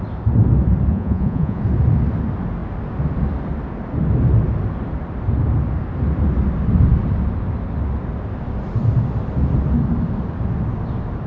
Puente del Alamillo, Sevilla, Spain - Under the Alamillo Bridge, Seville Spain
Recording made under the Alamillo Bridge. You can here birds singing, fish jumping, and traffic overhead
Recorder - Zoom H4N. Microphones - pair of Uši Pro by LOM